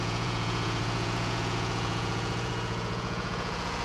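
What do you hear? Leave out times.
Oliver 1900 tractor's four-cylinder turbocharged GM Detroit Diesel two-stroke engine idling steadily.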